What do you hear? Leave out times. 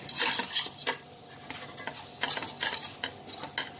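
A steel slotted ladle scraping and clicking irregularly against a kadai as gram flour and spices are stirred and roasted in ghee, with a quiet sizzle underneath.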